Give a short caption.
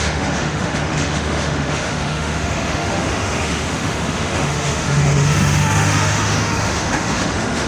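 Passenger coaches of a departing train rolling past, wheels clicking over the rail joints, with a steady low hum underneath.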